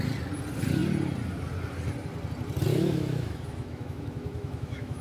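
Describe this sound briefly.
Busy night-market street ambience: a steady din of crowd voices mixed with road traffic and motorbikes.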